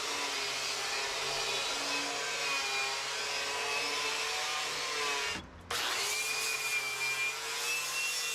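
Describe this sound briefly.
Angle grinder with a cup wire wheel scrubbing surface rust and paint off steel rocker panel and underbody, its whine rising and falling as the wheel is pressed on and eased off.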